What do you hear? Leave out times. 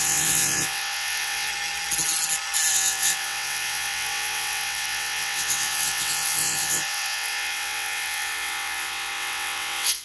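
Ryobi One+ cordless rotary tool running at medium speed with a steady whine, its sanding disc scraping against an aluminium alloy wheel's curb rash in repeated short passes.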